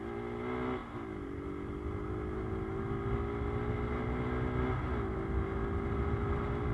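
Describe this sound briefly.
Rusi Gamma 200cc motorcycle's exhaust heard from the rider's seat, accelerating hard through several gears, the pitch climbing and dropping back at each upshift.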